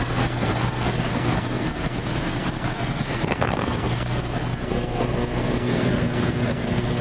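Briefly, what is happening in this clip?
Single-engine light aircraft's piston engine and propeller droning steadily inside the cabin during the climb.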